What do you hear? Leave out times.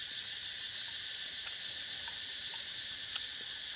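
Steady, high-pitched chorus of insects buzzing, with a few short faint clicks.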